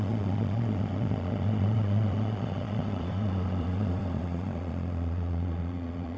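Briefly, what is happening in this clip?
BMW R 1250 GS Adventure's boxer-twin engine running while the bike is ridden.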